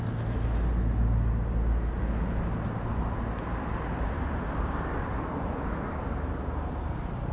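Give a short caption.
Road traffic along a main road.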